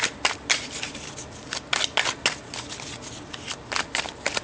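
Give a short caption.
A deck of tarot cards being shuffled by hand.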